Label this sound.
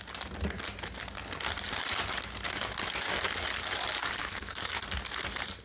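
plastic bag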